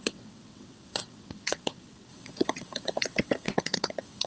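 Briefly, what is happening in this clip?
Typing on a computer keyboard.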